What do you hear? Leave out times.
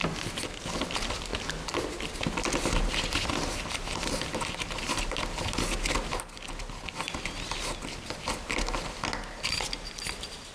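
Small parts being handled on a workbench: scattered sharp clicks and knocks.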